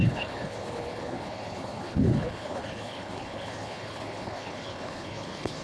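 Outdoor garden ambience: a steady faint hiss with a few short high chirps near the start and a faint repeating chirping later on. Two short low thumps on the microphone come early, and a single sharp click near the end is the loudest sound.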